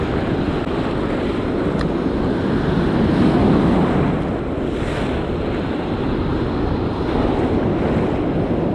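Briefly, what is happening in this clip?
Ocean surf breaking and washing through the shallows, with wind on the microphone.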